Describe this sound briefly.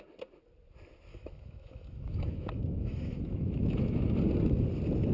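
Wind buffeting the microphone of a helmet camera on a mountain bike riding downhill over a rocky dirt trail, mixed with the rolling of the tyres.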